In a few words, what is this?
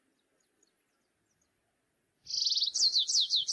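finch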